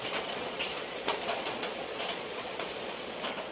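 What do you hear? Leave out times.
Steady rain falling on a clay-tiled roof and the ground, with many separate drops and drips ticking. A dove coos at times over the rain.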